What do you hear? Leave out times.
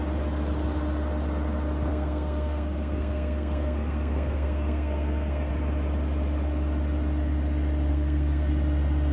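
Diesel engine of an IMER Mover 270 D EVO screed conveyor running steadily.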